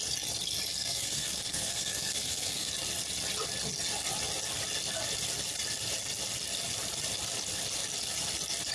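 Urad dal vada batter deep-frying in hot oil: a steady, faint sizzle with fine crackling.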